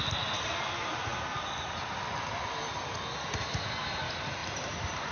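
Volleyball being struck a few times with sharp hits over the steady, echoing din of many matches in a large hall. Players' shouting and cheering rise near the end as the point is won.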